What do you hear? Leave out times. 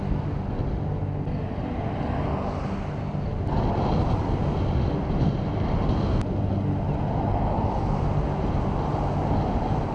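Steady wind rumble on the microphone and road noise from a road bicycle moving at speed, with a low hum underneath.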